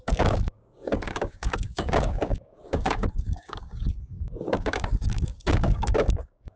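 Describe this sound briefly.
Skateboard on a plywood mini ramp.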